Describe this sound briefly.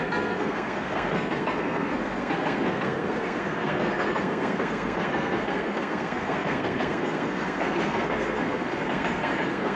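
Loaded grain hopper wagons of a long freight train rolling past, their wheels clicking steadily over the rail joints.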